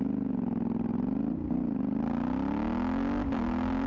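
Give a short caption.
Yamaha Tenere 700's parallel-twin engine through a Dominator GP1 aftermarket exhaust, heard on board while riding.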